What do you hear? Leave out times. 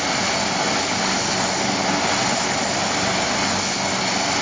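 AgustaWestland AW139 twin-turbine medevac helicopter running steadily on the ground before lift-off. The turbine whine stays at one constant high pitch over the engine and rotor noise.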